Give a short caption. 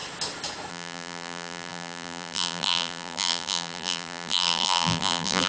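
A Jack Russell terrier's paws and claws clattering on the rungs of a metal loft ladder as it climbs, in four bursts of quick clicks and knocks with pauses between.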